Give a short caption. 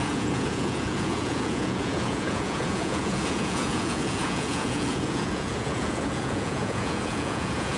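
CN freight train of empty centerbeam flatcars rolling past at close range: a steady, loud rumble of steel wheels on the rails.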